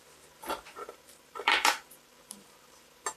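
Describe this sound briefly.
Rusty metal parts being handled and set down on a wooden workbench.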